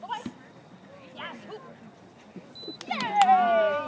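Short high-pitched calls, then near the end a loud, drawn-out cry that slides down in pitch.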